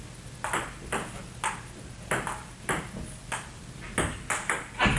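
Table tennis rally: a celluloid-free plastic ball clicking back and forth off rubber paddles and the table, about a dozen quick hits at an uneven pace, the last one the loudest.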